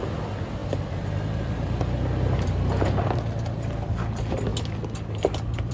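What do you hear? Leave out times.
2018 Toyota 4Runner TRD Off-Road's 4.0-litre V6 running at low revs as the truck crawls up loose rock, with stones clicking and snapping under the tyres.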